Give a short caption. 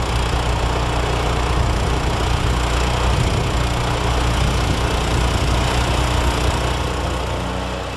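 John Deere walk-behind snowblower's engine running under load as it throws snow.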